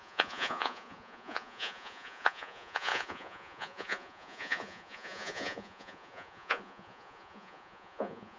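Wooden chicken-tractor frame on bicycle wheels being lifted and turned around by hand: irregular knocks and clicks of timber and wheels, with a short low creak about half a second in and another late on.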